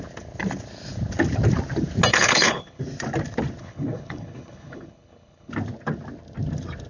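Knocks and handling noises from a freshly caught kingfish being gripped and worked on in a fibreglass boat. A short, loud rattling clatter comes about two seconds in.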